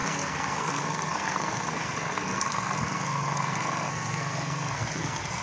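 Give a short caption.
Heavy rain falling steadily.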